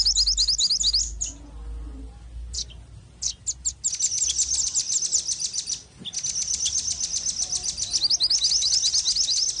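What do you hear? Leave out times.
Bird-lure recording of minivet and velvet-fronted nuthatch calls.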